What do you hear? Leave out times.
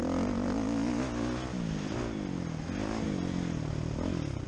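Motocross bike's engine revving up and down through the gears, heard close on the bike.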